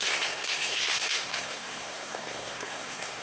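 Crinkly candy wrapper rustling in the hands, in a quick run of crackles that stops about a second in.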